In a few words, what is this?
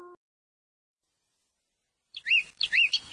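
wolf, bird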